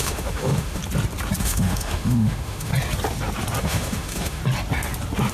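Small dogs and puppies moving about on paving: faint short grunts and light taps, with a slightly sharper tap about four seconds in.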